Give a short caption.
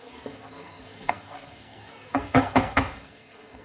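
Spatula stirring mustard flowers and brinjal in a nonstick frying pan over low heat, with faint sizzling and light scraping.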